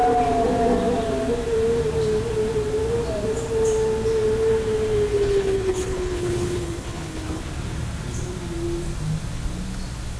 Wind whistling through the edge of the window.